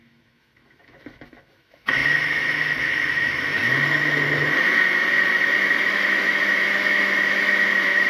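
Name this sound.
blender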